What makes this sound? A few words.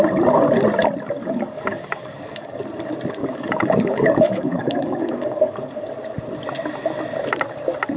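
scuba bubbles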